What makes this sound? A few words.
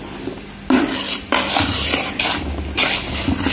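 spoon stirring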